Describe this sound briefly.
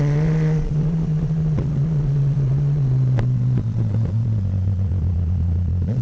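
Yamaha Tracer 900 GT's inline-three engine through an Akrapovic exhaust, heard while riding.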